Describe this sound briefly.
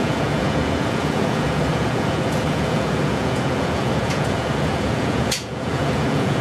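Steady mechanical drone.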